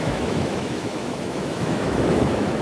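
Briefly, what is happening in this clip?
Ocean surf breaking on a beach: a steady rushing wash that swells and ebbs.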